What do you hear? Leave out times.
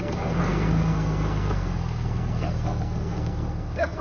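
Jeep Wrangler TJ engine running at low revs while crawling up a rough trail.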